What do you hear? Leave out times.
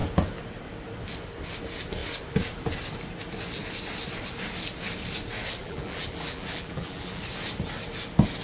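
Stencil brush wiping and dabbing paint through a stencil onto a floor.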